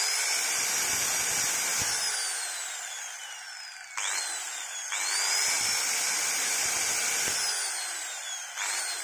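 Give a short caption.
Makita M0900B 100 mm angle grinder, rated 12,000 rpm with no load, switched on and off with its slide switch while running free.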